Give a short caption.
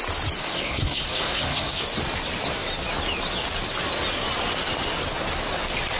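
Forest ambience.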